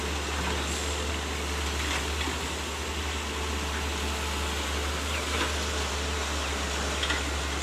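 Excavator diesel engines running steadily under digging work: a low, even drone with a few faint ticks in the second half.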